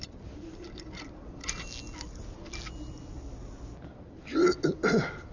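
A man clearing his throat twice, two short vocal sounds near the end, over quiet outdoor background with a few faint clicks.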